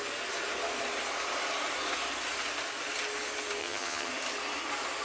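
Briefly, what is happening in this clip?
H0 model train running on track: the locomotive's electric motor whirring and the wheels rolling over the rails, a steady hum.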